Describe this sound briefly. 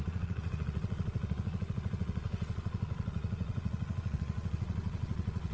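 Honda GB350S's air-cooled single-cylinder engine idling through a Moriwaki aftermarket silencer.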